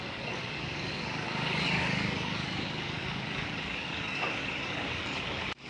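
Roadside street ambience: steady traffic noise that swells about one and a half seconds in, then drops out for a moment near the end.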